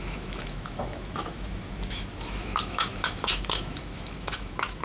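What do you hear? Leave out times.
A knife and fingers working raw chicken meat off the bone: faint wet squishing.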